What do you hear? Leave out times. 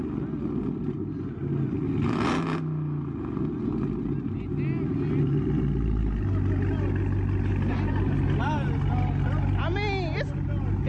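Dodge Charger's V8 exhaust, revved repeatedly at a standstill, with long held revs and drops back toward idle between them.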